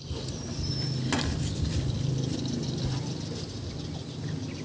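A steady low motor rumble, with a single sharp click a little over a second in.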